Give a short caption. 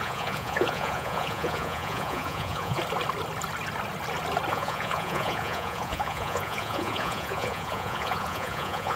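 Small shallow creek trickling steadily over a low drop between stones and tree roots, a continuous babble of running water.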